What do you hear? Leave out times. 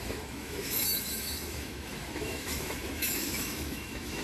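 Freight cars of a manifest train rolling past (boxcars, covered hoppers and tank cars): a steady rumble of steel wheels on rail with clickety-clack over the joints.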